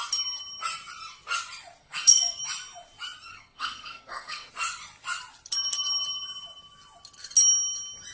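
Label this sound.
desk bell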